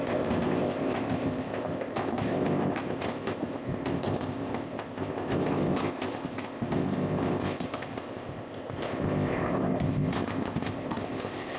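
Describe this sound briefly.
Many fireworks going off at once, near and far: aerial shells and firecrackers banging and crackling without pause, merging into a continuous din.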